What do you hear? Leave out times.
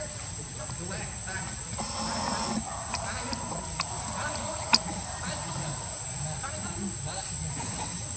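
Steady high-pitched insect drone over the forest, with faint, scattered, rising-and-falling vocal calls.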